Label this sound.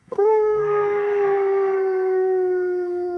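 howl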